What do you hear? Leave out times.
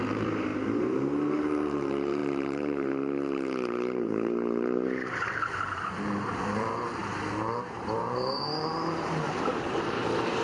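Small rally cars (a Peugeot 106, a Fiat 126p and an Opel Corsa) take turns running hard through tight turns, engines revving up and down with rising and falling pitch, and tyres skidding on wet tarmac.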